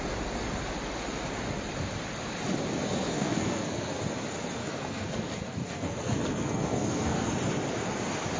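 Waves washing on the shore with wind rushing over the microphone: a loud, steady rush that swells twice.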